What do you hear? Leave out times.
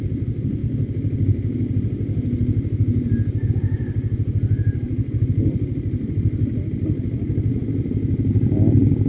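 CFMoto NK motorcycle engine idling, a steady low pulsing rumble.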